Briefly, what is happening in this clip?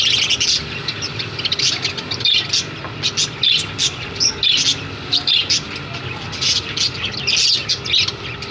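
A flock of budgerigars chattering.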